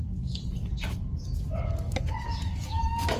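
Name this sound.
rooster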